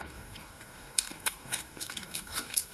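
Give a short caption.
Close-miked chewing and mouth smacking of braised pork trotter being eaten by hand: irregular wet smacks and sticky clicks, coming thick and fast throughout.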